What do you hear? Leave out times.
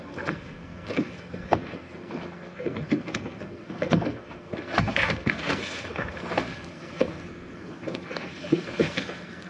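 Minn Kota electric trolling motor humming faintly, cutting in and out several times as it is steered, with water lapping against the boat's hull and scattered small knocks.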